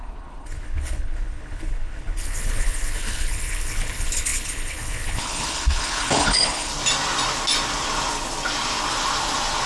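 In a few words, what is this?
running water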